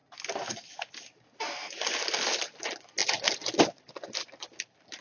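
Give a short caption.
Clear plastic bag crinkling and a cardboard box being handled, in irregular bursts of rustling and scraping with short pauses between them.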